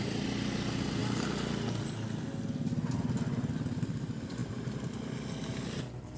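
Honda Scoopy automatic scooter's small single-cylinder engine running as the scooter pulls away with two riders, getting louder as it accelerates, then dropping off sharply near the end.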